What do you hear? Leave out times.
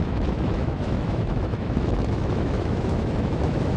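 Steady rushing wind and road noise from a car driving along, with wind buffeting the microphone.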